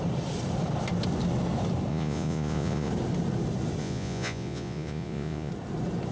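Gale-force wind, about 120 km/h, buffeting the microphone as a steady low rumble, strongest at the start. A few sharp ticks come through it, the clearest about four seconds in.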